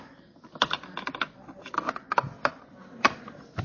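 Small plastic doll figure and toy dollhouse pieces clicking and tapping as they are handled, a run of irregular light clicks.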